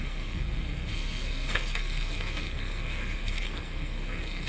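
Steady low rumble and hiss of a sportfishing boat at sea, engine and water noise, with a few faint clicks.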